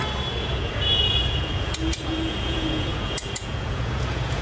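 Metal spoons clinking and scraping against a stainless steel tin and bowls as puffed rice and spice mix are stirred together for jhal muri, with a few sharp clinks around the middle. A steady low rumble of background noise runs underneath.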